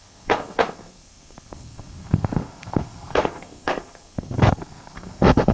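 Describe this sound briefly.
Semi-automatic pistol fired in quick pairs and short strings, about thirty shots in all, with short gaps between strings.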